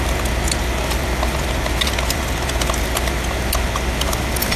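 A few faint clicks and small scrapes of a precision screwdriver working the screws of a lens's F-mount ring, over a low steady hum.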